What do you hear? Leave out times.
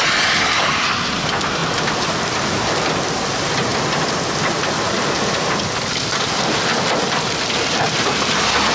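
Heavy thunderstorm rain pouring down in a steady hiss.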